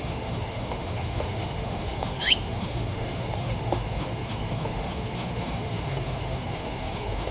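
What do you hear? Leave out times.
Nestlings begging in the nest as the parent feeds them: a continuous, high-pitched chorus of rapid, thin cheeping that pulses in loudness.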